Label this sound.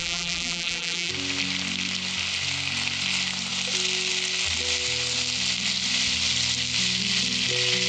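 frying food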